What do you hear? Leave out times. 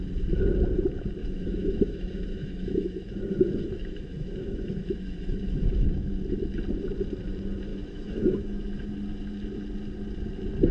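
Underwater sound of a boat motor carried through the water: a steady low hum made of several held pitches, with crackling and occasional sharp clicks.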